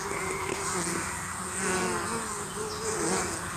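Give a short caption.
Honeybee foragers flying in and out of a log hive's entrance, a faint steady buzzing hum.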